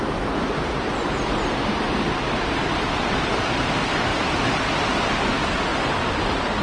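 Steady rush of a fast-flowing beck running high, full of winter floodwater.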